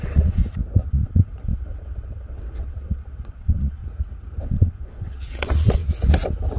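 Printed paper pages rustling as they are turned, with scattered light taps and knocks from handling. The rustle comes in two short spells, one at the start and one about five and a half seconds in.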